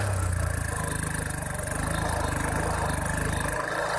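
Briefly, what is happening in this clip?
Yamaha Mio scooter engine idling steadily.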